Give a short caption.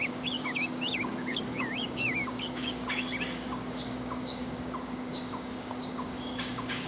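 A songbird singing two long runs of quick, warbling phrases, with a brief, very high, thin call in between, over a steady low hum.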